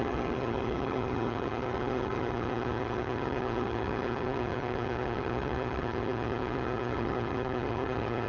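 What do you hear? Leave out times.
Engine of heavy machinery running at a constant speed.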